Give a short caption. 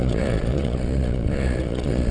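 Cyclocross bike ridden hard over dirt and grass: a steady rumble of knobby tyres and wind buffeting the microphone, with a few sharp clicks and rattles from the bike.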